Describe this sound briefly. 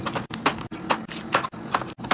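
Restock handling sounds: rapid, irregular clicks, taps and rustles of food pouches and plastic packaging being handled and set into a clear plastic bin.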